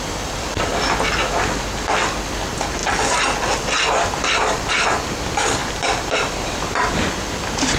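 A utensil stirring and scraping in a pan as ground chana dal powder is mixed into sugar syrup for laddu. The strokes are irregular and begin about half a second in, with a few sharp knocks against the pan.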